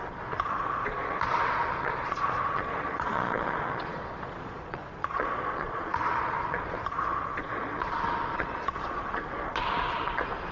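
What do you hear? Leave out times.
Table tennis rally.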